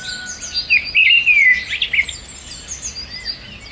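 Outdoor birdsong: several small birds chirping and whistling in short notes and trills, with a louder run of chirps about a second in.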